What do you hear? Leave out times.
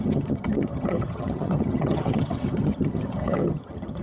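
A single racing scull being rowed, heard from on board: the rush of water along the hull, with a knock from the oars and gear at each stroke.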